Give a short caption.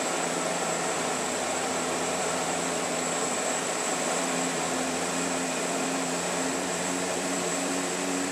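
Cabin drone of a DHC-6 Twin Otter's twin PT6A turboprop engines and propellers in flight, heard from the cockpit: a steady loud hum with a high turbine whine.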